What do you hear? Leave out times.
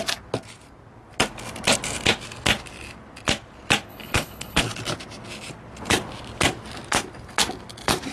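Repeated sharp knocks of a hammer driving a knife blade down through a dry palm frond stem to split it lengthwise (batoning).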